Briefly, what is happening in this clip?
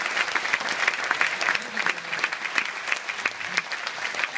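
Audience applauding.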